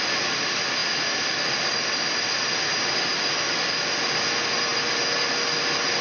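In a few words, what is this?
vacuum cleaner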